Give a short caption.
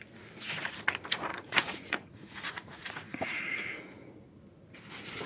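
Comic books and paper being handled and their pages flipped: a string of light paper rustles and flicks.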